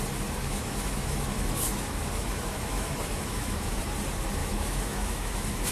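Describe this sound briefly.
Steady low rumble of bakery machinery and a bread oven running, with four sharp clicks or knocks spread through it.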